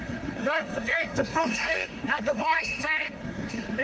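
A voice speaking outdoors over the steady low rumble of idling car engines.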